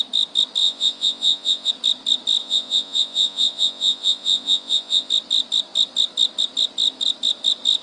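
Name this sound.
cricket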